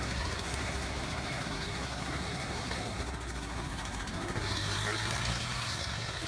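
Diesel tractor engines labouring under heavy load in a tug-of-war: a three-cylinder Mahindra 265 DI and a single-cylinder Eicher 241 pulling against each other at full throttle. A loud, steady engine note that changes about two-thirds of the way in.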